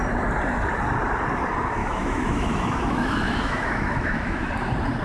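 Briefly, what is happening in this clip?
City street traffic noise, a steady rumble of passing vehicles.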